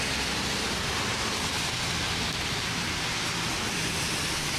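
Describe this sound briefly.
Steady rain with road traffic.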